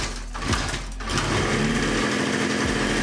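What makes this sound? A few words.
motorcycle engine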